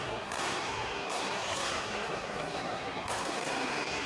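Badminton rally: rackets smacking the shuttlecock every second or two, with short squeaks of players' shoes on the court floor.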